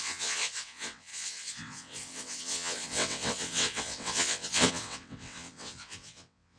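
Foil trading-card pack wrapper being torn open and crinkled in the hands: a dense crackling rustle with a sharp crack about four and a half seconds in, dying away near the end.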